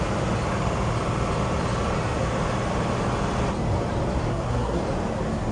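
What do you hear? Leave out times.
Old bus's diesel engine running under way, loud inside the driver's cab, with the deep note of its loud "worrr" exhaust.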